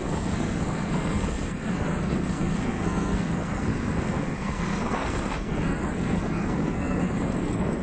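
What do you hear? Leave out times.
Wind rushing over the microphone of a fast-moving camera, over a steady low drone and a thin, steady high whine.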